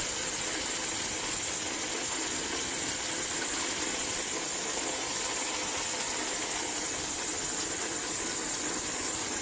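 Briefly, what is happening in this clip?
ORPAT mixer grinder running at full speed, its motor a steady high whir with a hissing rattle as dry cinnamon bark is ground to powder in the large stainless-steel jar.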